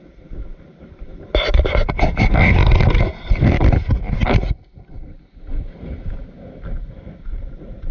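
A loud scraping, crackling rustle right at the microphone for about three seconds, starting about one and a half seconds in and cutting off suddenly, over faint wind noise.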